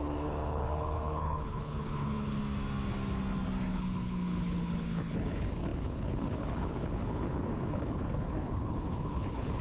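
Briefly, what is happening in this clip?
Yamaha WR250 supermoto motorcycle engine being ridden.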